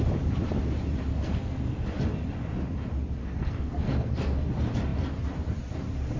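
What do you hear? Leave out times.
Vehicle driving over a rough gravel mountain road, heard from inside the cabin: a steady low rumble of engine and tyres with irregular knocks and rattles as the body jolts over stones and ruts.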